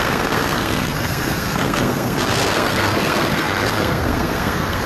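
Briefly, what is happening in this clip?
S650 hexacopter's motors and propellers droning steadily, heard from a camera on the airframe, with wind rushing over the microphone.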